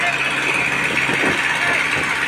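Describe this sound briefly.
A fire engine running steadily, most likely driving its pump for the charged hoses.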